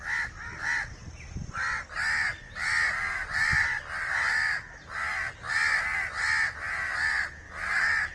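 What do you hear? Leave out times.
A flock of crows cawing, many harsh caws in quick overlapping series, with a couple of short lulls.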